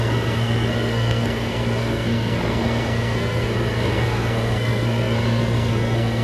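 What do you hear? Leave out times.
A steady, low mechanical hum with an even level throughout, like a motor or fan running.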